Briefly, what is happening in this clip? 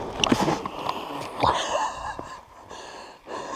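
Mountain bike disc brakes squealing in a run of short honking bursts, ending in a longer squeal that sags slightly in pitch. Before and after it the bike clatters and knocks as the tyres bump and crunch over the snowy trail.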